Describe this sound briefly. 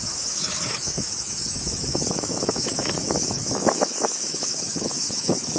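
Steady high-pitched insect chorus, with a kitchen knife cutting through a cabbage head.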